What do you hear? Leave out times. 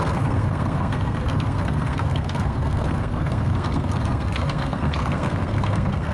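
Heavy rain falling steadily, with many individual drops ticking sharply against the window glass.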